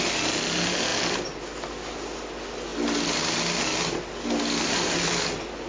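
Industrial sewing machine stitching a trouser leg seam in three runs: one ending about one and a half seconds in, then two shorter runs about three and four and a half seconds in, with pauses as the fabric is repositioned.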